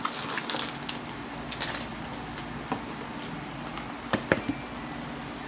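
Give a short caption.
Paper food packaging being handled.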